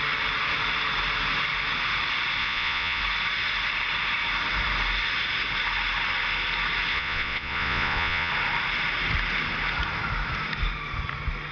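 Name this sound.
snowmobile engine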